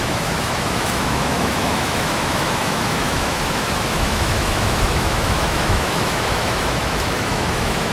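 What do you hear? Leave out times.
Steady, even rushing noise of outdoor ambience, with no distinct events standing out.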